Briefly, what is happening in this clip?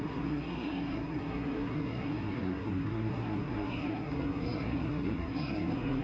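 Interior running noise of an MTR M-Train electric multiple unit.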